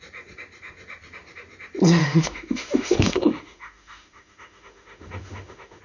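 Siberian husky panting with her mouth open: a fast, even run of faint breaths. A man's short word and laughter cut in about two seconds in and are the loudest thing.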